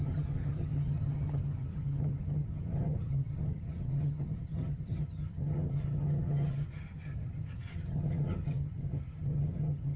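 Low, uneven rumble of wind on the microphone and the moving open cable-car cabin, swelling and easing in level.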